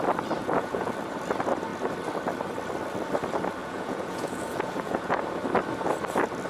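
Wind on the microphone over the noise of a fishing boat at sea, with irregular short knocks or splashes.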